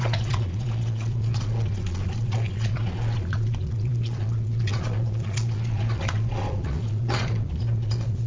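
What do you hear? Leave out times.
A spoon stirring a thick pot of beans, corn and rice.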